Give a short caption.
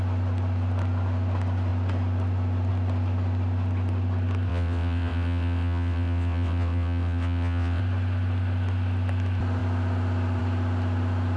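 A steady low hum.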